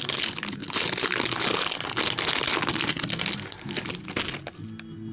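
A clear plastic trading-card pack wrapper crinkling and tearing as it is pulled open by hand. It dies down about four and a half seconds in, leaving a few faint clicks.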